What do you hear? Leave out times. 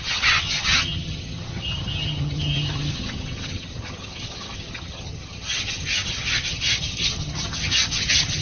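Elephant's hide being scrubbed by hand.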